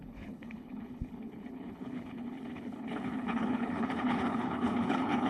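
Tyre and wind noise of an unpowered gravity racer rolling down a wet road, growing steadily louder as it picks up speed.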